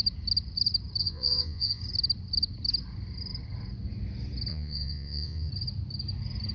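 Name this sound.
cricket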